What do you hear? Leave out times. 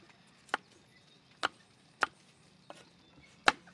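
A knife chopping peeled potatoes on a thick wooden chopping block.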